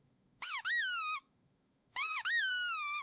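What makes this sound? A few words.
squeaky toy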